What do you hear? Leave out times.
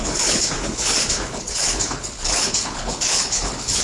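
Antique stationary gas engines running together, their exhaust and ignition firing in a quick, even rhythm of beats over a steady hiss.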